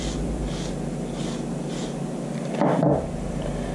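Soldering iron tip wiped on a cleaning pad to clear built-up junk: faint scratchy rubbing in a few short strokes over the first two seconds. About three seconds in come two short louder sounds in quick succession.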